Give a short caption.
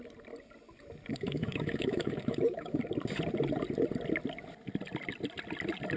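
Underwater camera audio of scuba divers' exhaled regulator bubbles gurgling and crackling in long stretches, with quieter gaps between.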